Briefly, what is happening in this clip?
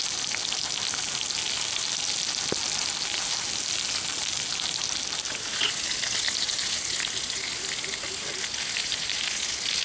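Pig intestines sizzling on a hot flat stone over a wood fire: a steady frying hiss with fine crackling pops.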